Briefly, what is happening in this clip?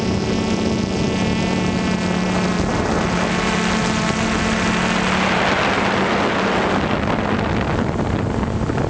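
DJI quadcopter's electric motors and propellers buzzing steadily, their pitch shifting as the drone manoeuvres.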